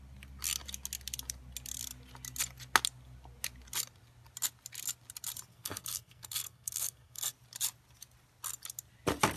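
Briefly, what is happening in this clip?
Ratchet wrench with a 10 mm socket clicking in short spells as bolts are loosened, with small metal clinks from the carburetor and intake manifold parts.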